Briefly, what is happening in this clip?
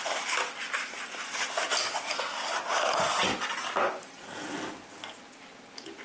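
A cardboard ammunition box being opened by hand and its cartridge tray slid out, making rubbing and scraping with many small clicks and taps.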